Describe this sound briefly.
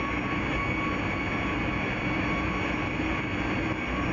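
Sawmill line machinery running: circular saws, drive motors and conveyors make a loud, steady industrial din with whining tones on top.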